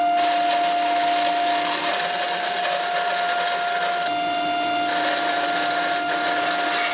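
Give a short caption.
Bandsaw running steadily while short wood-and-resin dowel pieces are cut to equal length in a jig on the miter gauge.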